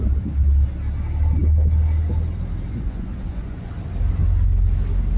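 Motor yacht under way at speed: a steady low rumble of engine and wind on the microphone, swelling and easing a little, over the churn of the wake.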